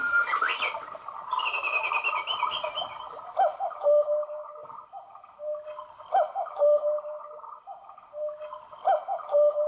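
Quartz cuckoo clock sounding its hourly cuckoo call: after a few seconds of high chirping, a two-note call, the second note lower, comes three times about every three seconds, each call starting with a click.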